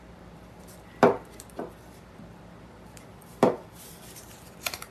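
A glue stick and its cap knocked and set down on a wooden tabletop during paper crafting: several separate knocks, two of them sharper, with a few light clicks near the end.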